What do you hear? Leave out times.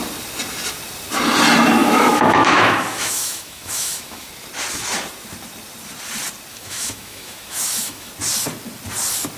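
Cloth rubbed back and forth over a wooden board, wiping in an oil finish.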